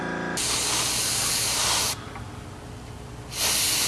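Gravity-feed dual-action airbrush spraying through a stencil card, in two hissing bursts: one of about a second and a half, then a pause, then a shorter one near the end. A short hum sounds at the very start.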